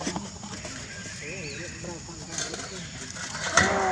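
Macaques clattering an upturned metal basin, with a couple of sharp knocks at the start, then soft warbling coo calls in the middle and a louder falling call near the end.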